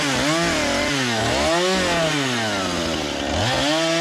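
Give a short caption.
Husqvarna two-stroke chainsaw limbing a felled red pine.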